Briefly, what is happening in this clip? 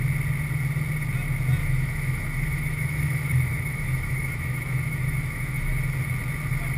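Open-air ambience at a soccer field: a steady low rumble with faint distant voices of players.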